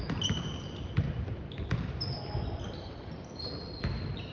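Basketball bouncing on a hardwood gym court during play, with irregular thuds a second or so apart. Short high squeaks, typical of players' sneakers on the floor, come repeatedly throughout.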